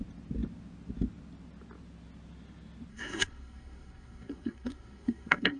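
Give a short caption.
Scattered knocks, clicks and rattling clatter of gear being handled in a bass boat's storage compartment.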